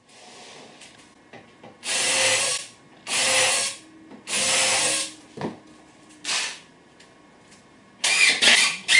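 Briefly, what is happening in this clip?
Cordless drill/driver running screws through the side panel of a prefinished maple plywood cabinet box.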